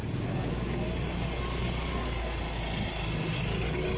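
A motor vehicle's engine running close by in street traffic, a steady low hum that grows louder about three and a half seconds in.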